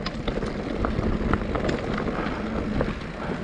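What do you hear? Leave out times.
Electric mountain bike riding down a dirt trail: tyre noise with many sharp clicks and rattles from the bike.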